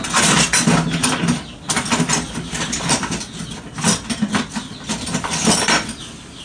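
A string of light, irregular clicks, knocks and rustles from kitchen utensils being handled, with one sharper knock about half a second in.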